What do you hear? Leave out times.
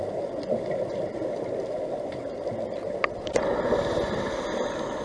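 Underwater sound picked up by a camera in its housing: a steady, muffled rush of water with faint scattered crackles.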